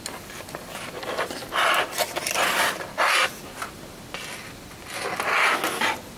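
Plastic model railway coach chassis handled and slid on a tabletop: short scraping and rubbing bursts with a few light clicks. The loudest scrape comes about halfway through.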